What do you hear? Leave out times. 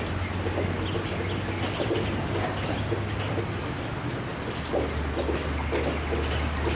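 Rain pattering steadily on a metal roof, a dense even hiss dotted with many small taps.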